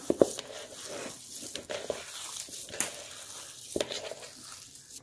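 A hand squeezing and kneading raw minced meat in a bowl, with soft irregular smacks and clicks, tailing off near the end.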